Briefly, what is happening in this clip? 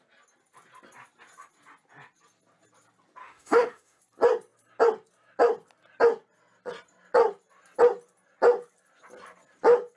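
Dog barking during rough play with another dog.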